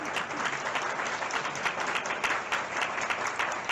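Audience applauding: many people clapping steadily in a lecture hall, welcoming a speaker to the podium.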